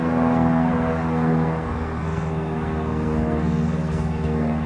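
Steady low machine hum holding one pitch throughout.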